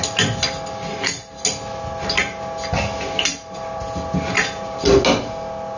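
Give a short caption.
Old metal bathtub spout being unscrewed by hand from its threaded pipe: irregular clicks, clinks and knocks of metal as it turns.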